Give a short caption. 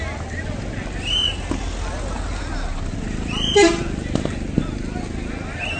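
Fireworks stock in a burning shop going off: sharp bangs at irregular intervals.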